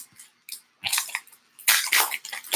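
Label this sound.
card pack wrapper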